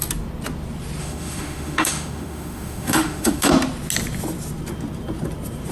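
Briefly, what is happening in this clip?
Sparse light clicks and taps of metal on metal as the faceplate of a 1968 Sony TC-560D reel-to-reel tape deck is pried loose.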